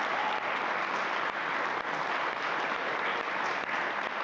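Audience applauding steadily, dense clapping from many hands.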